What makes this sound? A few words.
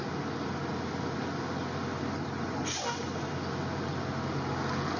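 traffic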